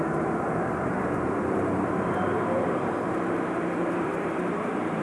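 Super stock pulling tractor's turbocharged diesel engine running flat out down the track, a steady, loud drone.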